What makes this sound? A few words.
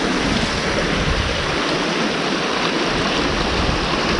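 sea waves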